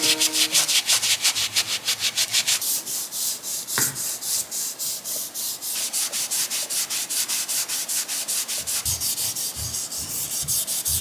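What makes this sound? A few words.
cloth rubbing wood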